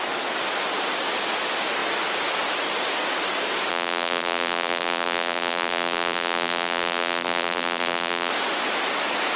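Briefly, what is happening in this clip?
The Breitach mountain river rushing through its deep rock gorge: a steady, unbroken wash of fast water.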